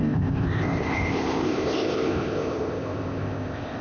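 Steel roller coaster train rolling along its track, a rumble that swells to its loudest about two seconds in and eases near the end, with a brief high squeal about a second in.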